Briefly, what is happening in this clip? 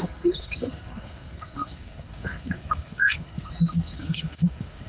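Scattered light metallic clicks, taps and scrapes as the ignition stator plate of a vintage Honda 110cc engine is worked loose and lifted off the crankcase.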